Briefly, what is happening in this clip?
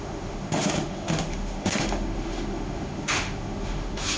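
Irregular sharp clicks and taps, some single and some in quick clusters of two or three, from inside an electric steam cooker: live crustaceans knocking their shells against the plastic tray and lid as the steam heats them. A steady low hum runs beneath.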